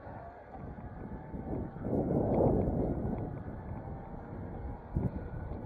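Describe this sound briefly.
Wind rushing over the camera microphone, with tyre noise from a bicycle rolling fast down a paved road.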